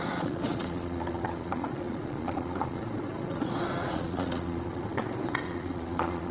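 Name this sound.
woodworking machine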